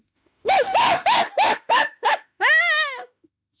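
A woman laughing loudly into a microphone: about six quick high-pitched bursts, then one longer, wavering laugh near the end.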